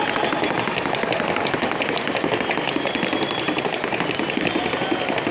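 Colombian paso fino horse's hooves striking a hard surface in the breed's fast, even four-beat gait, sharp footfalls at about ten a second.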